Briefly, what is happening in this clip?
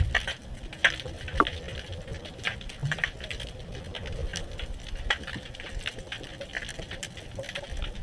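Underwater ambient sound: a steady hiss scattered with irregular sharp clicks and crackles.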